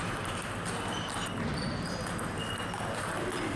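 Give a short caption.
Table tennis balls clicking off bats and tables in rallies, the sharp pings coming from several tables at once, over a steady murmur of voices in a large sports hall.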